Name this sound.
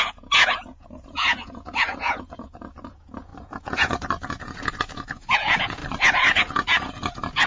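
dog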